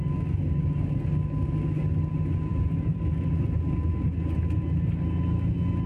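Jet airliner heard from inside the cabin during the takeoff roll: a loud, steady low rumble of the engines at takeoff power and the run down the runway, with a thin steady whine on top.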